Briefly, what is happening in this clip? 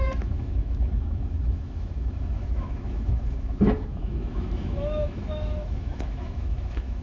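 Low, steady rumble of a car driving on a rough unpaved road, heard from inside the cabin.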